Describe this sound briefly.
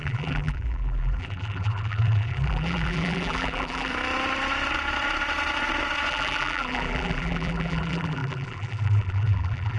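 The Zenoah G32 32cc two-stroke engine of an HPI Baja RC car with a resonance pipe, revving up and dropping back repeatedly as the car accelerates and slows.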